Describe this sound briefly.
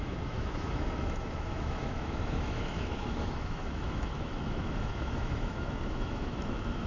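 Honda SP 125 motorcycle riding at steady speed: the single-cylinder engine runs under a constant rush of wind and road noise.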